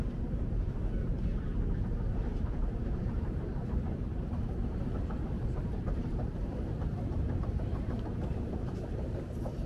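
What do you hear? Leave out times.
Steady low rumble of a busy metro station as an escalator runs, with the murmur of the crowd underneath.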